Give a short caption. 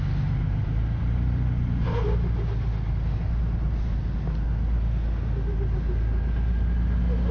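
Off-road vehicle's engine running steadily at low revs, its pitch rising and falling as the throttle changes, with a few brief sharper sounds here and there.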